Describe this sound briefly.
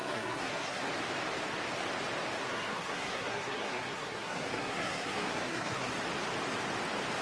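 Heavy rain pouring down steadily, a dense, unbroken hiss of downpour on a wet concrete patio and lawn.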